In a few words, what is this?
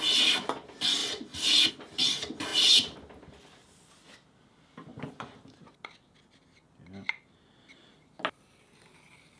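hand plane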